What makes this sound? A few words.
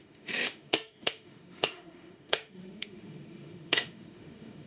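magnetic balls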